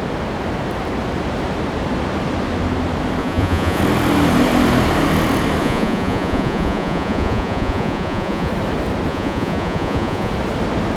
In the cave, Sound of the waves, Aboriginal gathering place
Zoom H2n MS+XY
Taitung County, Taiwan, 29 October 2014